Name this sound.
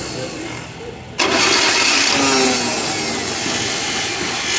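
car engine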